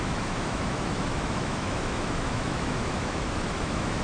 Bad Gastein, Österreich - wasserfall
wasserfall bad gastein
Bad Gastein, Austria, 6 April, ~00:00